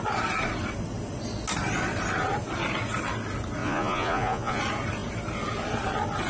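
Metal ladle stirring coconut milk and corn kernels in a metal wok: irregular liquid swishing, with one sharp clink of the ladle against the pan about one and a half seconds in.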